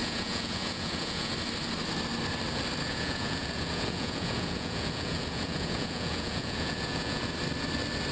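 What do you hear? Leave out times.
Copeland semi-hermetic three-phase refrigeration compressors running with their condenser fans: a steady hum over an even fan rush.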